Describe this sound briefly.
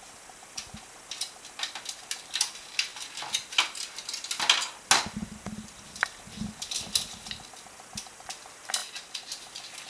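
A black-tailed prairie dog's claws clicking and scrabbling on hard plastic play tubes and a parquet floor.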